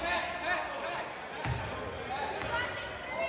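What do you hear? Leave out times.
Basketball bouncing on a gym floor, a few dull thumps, over the chatter of voices in a large hall.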